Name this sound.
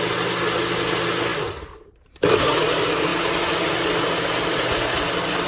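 blender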